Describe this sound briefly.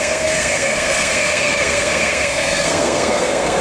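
LNER InterCity 225 express, Mk4 coaches with a Class 91 electric locomotive, passing at speed: a steady rush of wheels on rail with a wavering whine above it.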